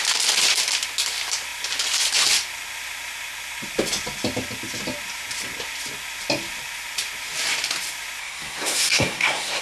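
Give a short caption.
Kraft-paper-faced fiberglass insulation batts rustling and crinkling in repeated short bursts as they are pulled from between wall studs and wrapped around a mini fridge.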